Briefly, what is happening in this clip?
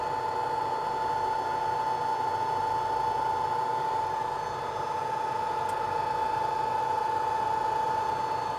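ZM-R5830 BGA rework station running its hot-air heater over a laptop PCH chip: a steady fan whir with a constant high whine, as the chip's lead-free solder is brought to melting at about 265 °C.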